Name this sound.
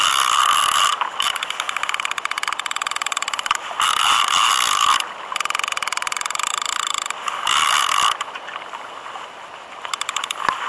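fishing reel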